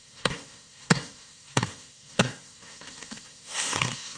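Sharp, evenly spaced taps, about one every two-thirds of a second, five in a row; then a brief rustling hiss and one last tap near the end.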